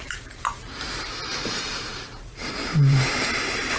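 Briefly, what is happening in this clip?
A man breathing softly close to the microphone, with light kissing smacks and a few short, low hums.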